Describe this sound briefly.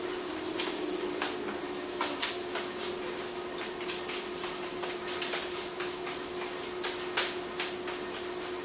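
Loose unravelled VHS tape crinkling and crackling in scattered small bursts as it is handled and trodden on, over a steady hum in the room.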